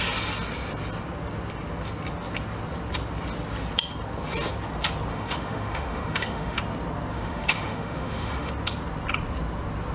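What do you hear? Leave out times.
Close-up eating sounds: chewing mouthfuls of rice and stir-fry, with sharp clicks of wooden chopsticks against a plate and a few louder mouth noises, over a steady low hum.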